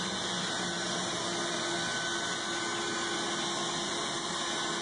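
Wet-dry shop vacuum motors running steadily while sucking up floodwater: a constant rush of air with a thin steady whine.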